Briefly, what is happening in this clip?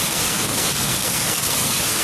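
Rain falling steadily.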